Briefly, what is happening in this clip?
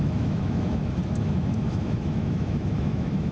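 Airbus A380 cabin noise in flight: a steady low rumble of engines and rushing air heard through the fuselage.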